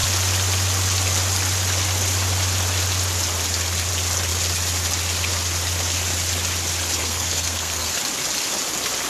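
Heavy rain pouring down steadily, with runoff water streaming across a flooded yard. A low steady hum sits underneath and fades out near the end.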